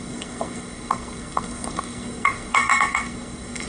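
A plastic measuring cup tapping against the rim of a glass mason jar to knock boric acid powder into it. A few light clicks come first, then a quick run of about five sharper, ringing taps past the middle, and a last tap near the end.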